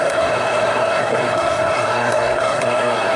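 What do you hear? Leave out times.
Steady electric motor hum with a constant whine from the power press used to straighten a bent iron wagon brace.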